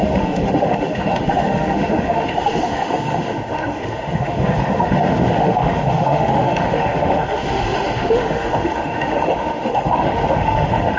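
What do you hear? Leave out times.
Scuba diver's exhaled bubbles from a regulator, heard underwater.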